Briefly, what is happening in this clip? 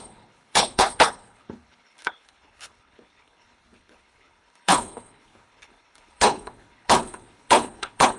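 Hammer striking a metal rod to drive it into wooden floorboards: sharp metallic clangs, each with a brief high ring, about three dozen strikes at an uneven pace, often in quick runs of two to four.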